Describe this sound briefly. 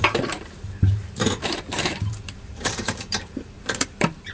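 Dishwashing at a kitchen sink.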